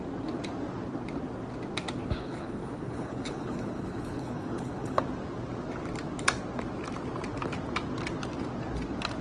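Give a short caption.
Scattered light clicks and taps of wires and a screwdriver handled against a plastic water-heater switch as stripped wire ends are fed into its terminals, over a steady background hiss.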